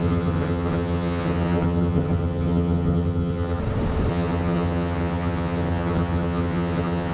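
Strong wind buffeting the microphone, a continuous low rumble, with a faint steady hum from a machine underneath.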